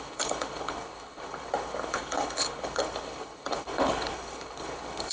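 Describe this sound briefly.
Scattered clicks and light taps of a hand tool working a rear-fender bolt under a motorcycle's tail plastics, irregularly spaced.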